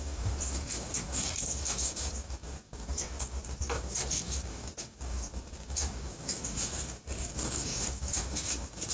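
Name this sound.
packaging handling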